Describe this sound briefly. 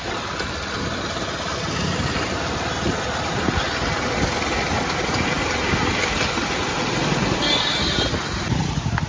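Motorcycle under way on a road, heard from the rider's seat: engine running amid steady road noise.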